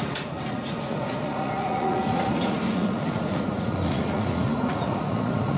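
Montpellier line 1 tram running along its track: a steady rumble of wheels on rail with a thin steady motor whine, and a few sharp clicks of wheels over rail joints in the first second.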